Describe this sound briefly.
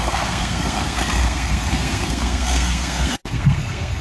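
Steady low rumble and rushing noise at a large structure fire, where hose streams spray water onto the burning building.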